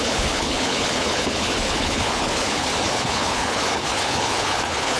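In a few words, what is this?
train whistle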